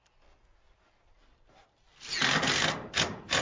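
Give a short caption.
Used metal roofing sheets being handled and screwed down: light scrapes early on.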